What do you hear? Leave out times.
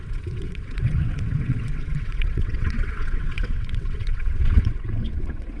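Sea water heard through a waterproof camera's microphone underwater: a loud, muffled low rumble of moving water with gurgling.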